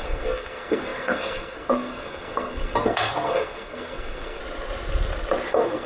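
A wooden spoon stirring and scraping a thick onion-and-tomato masala in a pot, the mixture sizzling as it cooks down. The scrapes and knocks come irregularly, with one louder scrape about three seconds in.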